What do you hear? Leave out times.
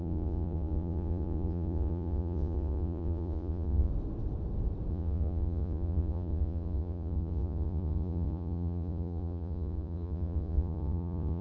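A car driving at highway speed: a steady low rumble of engine and road noise.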